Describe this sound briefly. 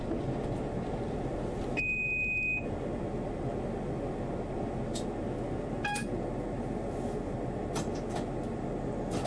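Class 171 Turbostar diesel multiple unit under way, heard from the driving cab: steady engine and running noise with the rumble of wheels on rail.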